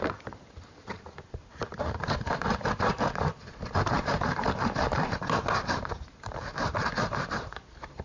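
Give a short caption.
Tomato halves rubbed back and forth on a perforated plastic grater, a rapid rasping scrape in two long spells.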